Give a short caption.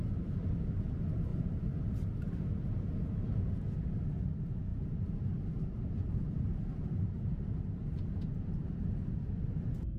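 Steady cabin rumble of a Boeing 777-300ER jet airliner heard from inside the cabin.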